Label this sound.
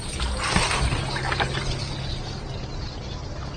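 pouring water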